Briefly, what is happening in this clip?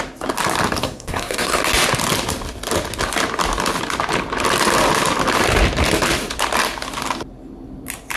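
Metallic anti-static bag around a graphics card crinkling and rustling as it is handled, a dense run of small crackles.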